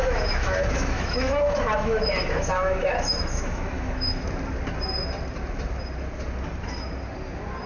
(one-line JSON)
{"title": "Ascoli Piceno AP, Italia - wld Piazza Arringo", "date": "2013-07-18 18:41:00", "description": "Piazza Arringo, one of the city's main squares, people stroll and relax\nedirol R-09HR", "latitude": "42.85", "longitude": "13.58", "altitude": "157", "timezone": "Europe/Rome"}